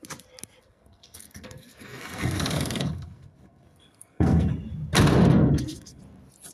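Thuds and rattling from a metal roller shutter being handled, with two loud bumps about four and a half seconds in, then a short squeak near the end as a metal gate swings open.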